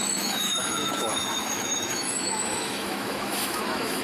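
Busy city-street background: a steady hum of noise with several thin, high-pitched squealing tones held over it, and passers-by talking indistinctly.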